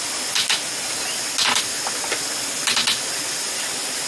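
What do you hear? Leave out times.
Machete chopping into a bamboo pole.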